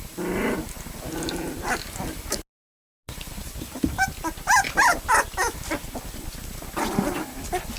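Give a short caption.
A litter of three-week-old American Staffordshire terrier puppies whimpering and squealing in short, high squeaks that rise and fall.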